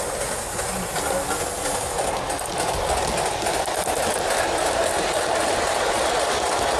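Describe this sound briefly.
Gauge 1 live-steam model train, an Aster Schools 4-4-0 hauling coaches, running on garden track with its wheels clicking over the rail joints.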